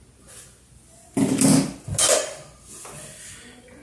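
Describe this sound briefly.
Pliers scraping the old cloth insulation off a wire in an outlet box.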